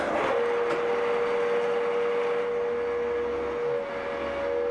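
Vertical milling machine running, with a steady whine setting in about half a second in as the table traverses the clamped gear blank into position under the drill, to drill the first hole of a bolt circle.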